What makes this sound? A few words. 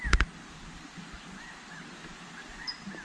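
bird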